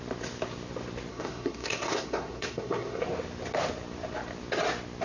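Cardboard box and paper packing being opened by hand: irregular rustling with several sharp crackles, the loudest about three and a half seconds in.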